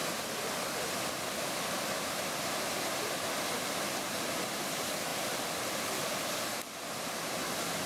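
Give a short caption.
Loud, steady rushing of whitewater pouring over a river's standing surf wave.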